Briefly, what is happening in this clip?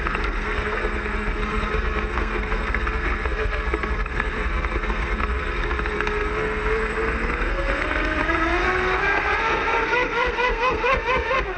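Miss Geico RC racing boat's motor whining as it runs over water, heard from a GoPro on the hull with water and wind rushing throughout.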